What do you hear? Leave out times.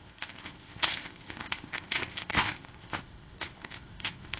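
Clear plastic blister tray crinkling and clicking as tiny plastic miniature pieces are popped out of it and handled. Irregular sharp clicks throughout.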